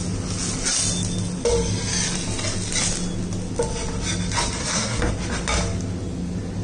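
Steel spatula scraping and clicking against a cast-iron dosa tawa as a cooked oats dosa is worked loose and lifted off, in short separate strokes over a steady low hum and a faint sizzle.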